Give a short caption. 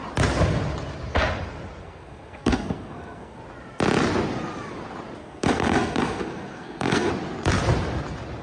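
Aerial firework shells bursting in quick, irregular succession.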